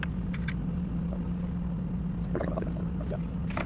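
Scattered light clicks and taps from hands handling a bare drive circuit board and its wires, over a steady low hum.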